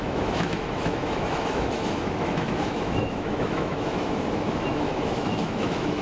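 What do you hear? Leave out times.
New York City subway train running through a tunnel, heard from inside the front car: a steady loud rumble with scattered clicks from the wheels over the track.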